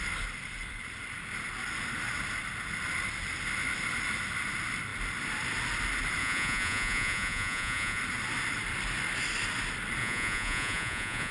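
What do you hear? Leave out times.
Steady rush of wind over a GoPro's microphone together with the hiss and scrape of skis sliding and carving on packed snow during a fast downhill run.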